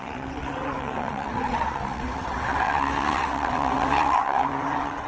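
Car spinning its wheels in a burnout: the engine revs up and down over a continuous screech of tyres, loudest about three to four seconds in.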